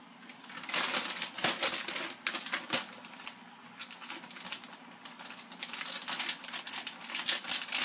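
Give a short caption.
Plastic shredded-cheese bag crinkling and rustling in three bouts of rapid crackles as it is handled and cheese is shaken out.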